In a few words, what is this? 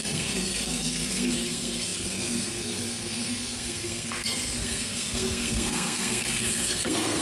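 water tap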